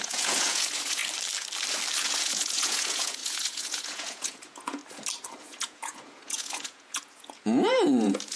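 Plastic candy wrappers and packaging crinkling and rustling as they are handled, with scattered sharp crackles in the second half. A short voiced exclamation comes near the end.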